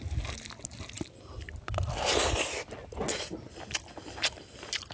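Close-up eating sounds of a person chewing fried fish head with an open mouth: sharp wet clicks and smacks, with a longer noisy burst about two seconds in.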